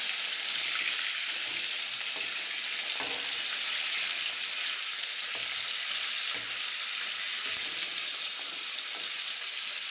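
Salt-and-turmeric-rubbed snakehead (shol) fish steaks frying in hot oil in a wok, a loud, steady sizzle. A metal spatula clicks and scrapes against the pan a couple of times as the pieces are turned.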